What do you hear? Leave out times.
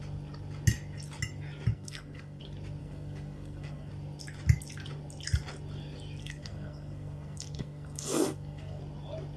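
Close-up chewing and mouth smacks of a person eating stewed cabbage and potatoes, with scattered short clicks of a fork against the plate.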